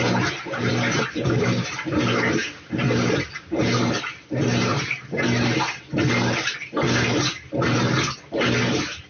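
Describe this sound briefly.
Whirlpool WTW4816 top-loading washer in the wash stage of a Normal cycle, agitating the load in water.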